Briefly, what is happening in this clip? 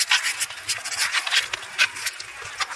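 Hands rubbing coarse salt and turmeric into the flesh of a split trevally: faint gritty scraping in short, irregular strokes.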